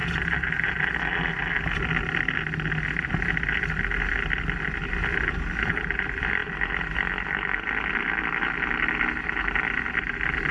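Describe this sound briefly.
2016 Polaris RZR 1000 driving, heard from beneath the front end at the front differential.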